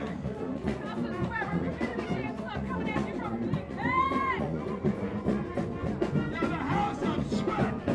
Surf Ave, Brooklyn, NY, USA - Coney Island Mermaid Parade, 2019
Coney Island Mermaid Parade, 2019
Zoom H6
22 June 2019, 14:31